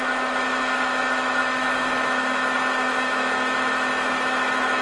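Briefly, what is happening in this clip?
AEG electric foot massager running steadily: a motor hum with a strong low tone and a higher whine.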